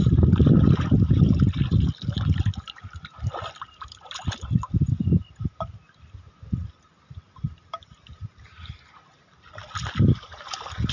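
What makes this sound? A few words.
water sloshing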